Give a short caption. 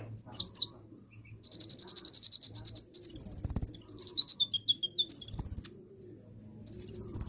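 A male kolibri ninja sunbird singing.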